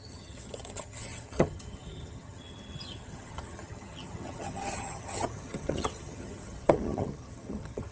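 A cardboard smartwatch box being handled and set down on a table: soft sliding and rubbing of cardboard, scattered light taps, and two sharp knocks, one about one and a half seconds in and a louder one about six and a half seconds in.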